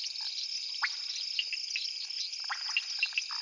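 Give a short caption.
A dense night chorus of frogs calling at a pond: many rapid, overlapping high-pitched calls.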